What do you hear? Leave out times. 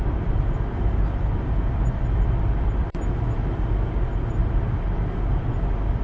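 Steady low rumble of road and engine noise inside a moving Maruti Suzuki Baleno's cabin.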